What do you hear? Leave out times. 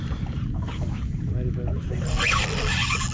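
Steady low rumble of wind on an action camera's microphone over open water, with faint far-off voices now and then.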